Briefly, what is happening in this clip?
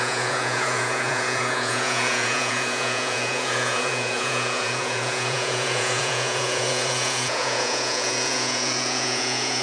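STIHL backpack mist blower's two-stroke engine running steadily at high speed, with air rushing out of the blower tube as it sprays weed killer.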